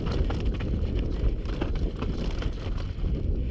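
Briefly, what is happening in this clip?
Mountain bike riding fast down a rocky dirt singletrack: wind buffeting the camera microphone over the rumble and rattle of tyres on gravel and the bike jolting over stones.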